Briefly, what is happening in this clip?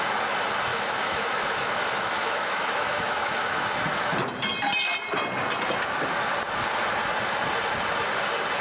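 Haven Model 922 tube end finisher running, its spindle cutters machining the ends of metal tubes fed along its roller conveyor.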